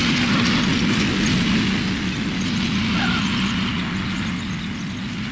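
Compact tractor engine running as the tractor drives away, fading steadily over a few seconds.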